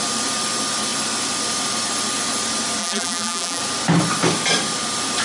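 Steady hiss of background noise with a faint hum. About three and a half seconds in comes a sharp knock, then two lighter clicks in quick succession.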